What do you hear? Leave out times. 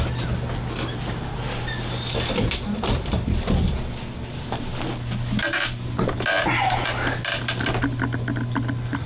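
A string of irregular knocks, clanks and short scrapes, as of hard objects being handled and set down, over a steady low hum.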